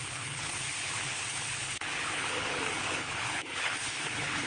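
Mushrooms and vegetables sizzling in a hot wok as they are tipped in and stirred with a spatula, a steady hiss over a low hum, with a momentary break about two seconds in.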